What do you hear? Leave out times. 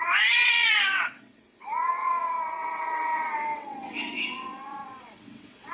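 Two domestic cats caterwauling in a fight standoff: four long, drawn-out yowls.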